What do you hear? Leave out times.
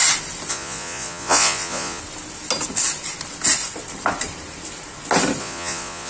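Wooden spatula stirring Maggi instant noodles in a stainless steel saucepan of boiling water, knocking against the pan many times over a steady bubbling hiss.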